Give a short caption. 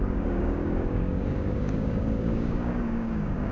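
KTM Duke 200's single-cylinder four-stroke engine riding under way, its note climbing and dropping sharply with each upshift as it accelerates through the gears.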